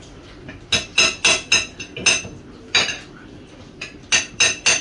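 Metal cutlery clinking against a plate in quick runs of sharp, ringing taps, about three a second, with a pause in the middle.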